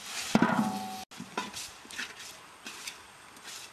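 A loud knock with a brief ringing clatter about half a second in, followed by scattered lighter knocks and clicks, like cooking or chopping work.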